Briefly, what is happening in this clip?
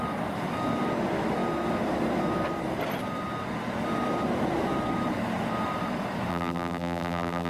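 Case SV300 skid steer's 3.2-litre four-cylinder turbo diesel running, its note rising and falling several times as the machine is worked.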